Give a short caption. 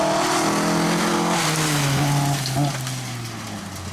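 Rally cars on a gravel stage passing one after another, their engines revving hard and dropping in pitch again and again through gear changes and lifts, with tyres sliding on the loose surface.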